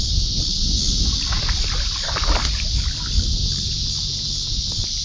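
Steady high-pitched chorus of crickets over a low rumble of water and movement around a fishing kayak, with a short run of light clicks about one and a half seconds in.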